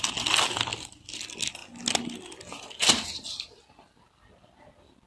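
Plastic film wrapping a multipack of paper towels crinkling as the pack is handled and set into a wire shopping cart, with a sharper crackle about three seconds in. The crinkling stops about three and a half seconds in.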